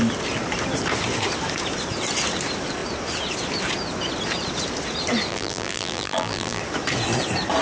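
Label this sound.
wood chopping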